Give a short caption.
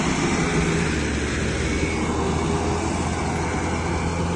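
Diesel engine of a Mahindra tractor running steadily under load, driving a tractor-mounted Balkar combine harvester while it harvests paddy. There is a steady low engine hum with machinery noise over it.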